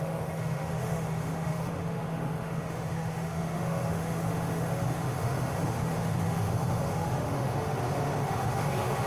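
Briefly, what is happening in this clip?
Diesel engine of a SANY hydraulic excavator running steadily with a low drone as it digs and loads soil into a dump truck.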